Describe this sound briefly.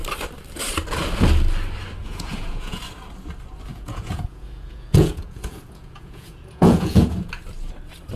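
A taped cardboard shipping case being opened by hand: tape slit and torn, cardboard flaps rubbing, scraping and rustling.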